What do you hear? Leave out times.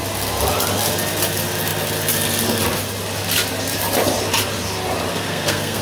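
Henry Extra canister vacuum running with its turbo brush head being worked back and forth over a shaggy rug.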